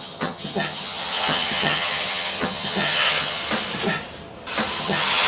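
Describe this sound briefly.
Masking tape being pulled off the roll in long strips and pressed onto a window pane, making a hissing rip. There are two long pulls.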